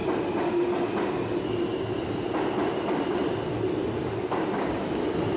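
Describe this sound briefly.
A New York City Subway R160A-2 train pulls out of an underground station and runs off into the tunnel. Its steel wheels rumble steadily.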